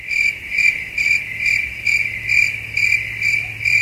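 A cricket chirping steadily: evenly spaced high-pitched chirps, about two or three a second, all on one pitch.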